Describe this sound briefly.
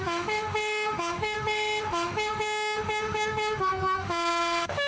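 A multi-tone vehicle horn playing a tune.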